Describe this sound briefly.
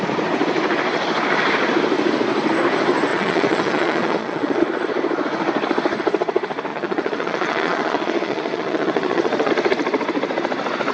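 Kamov Ka-32 coaxial-rotor helicopter hovering low over the sea, its turbines and twin rotors running loudly and steadily while it fills a slung water bucket, the noise swelling and easing slightly as it holds position.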